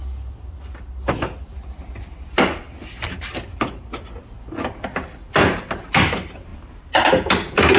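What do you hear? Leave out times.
Irregular clicks and knocks of a Nissan 370Z's trunk trim being handled: the rubber weatherstrip and plastic trim panel around the trunk opening pulled and pried loose.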